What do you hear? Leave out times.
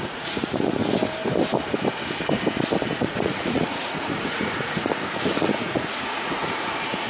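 Boeing 737-800 jet airliner on landing approach.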